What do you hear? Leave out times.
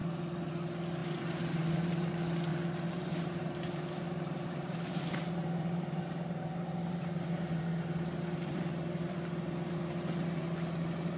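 Tree-mulching machine running steadily under a constant engine hum, with several short rushes of noise over it.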